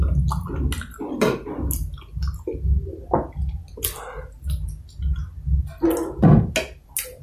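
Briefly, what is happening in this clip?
Close-up wet mouth sounds of a person eating curry and rice by hand: irregular lip smacks, chewing and finger-licking clicks.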